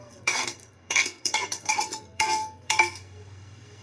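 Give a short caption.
Steel pot and utensil clinking and scraping against a steel bowl as food is knocked out of the pot. It makes a quick run of sharp metal clinks, each with a brief ring.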